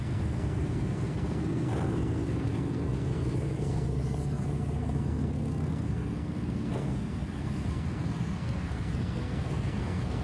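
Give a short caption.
Fire engine's diesel engine idling steadily close by, a constant deep rumble with no revving.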